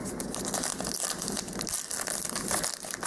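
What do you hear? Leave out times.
Foil hockey-card pack wrapper being torn open and crinkled by hand: a dense run of irregular sharp crackles and rips.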